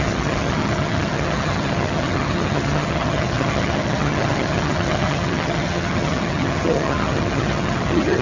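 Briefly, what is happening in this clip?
Steady rush of water pumped as a sheet up an indoor surf-simulator wave.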